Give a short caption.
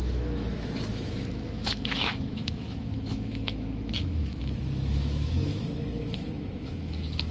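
Low, steady rumble of a car engine running, with a few short clicks scattered through.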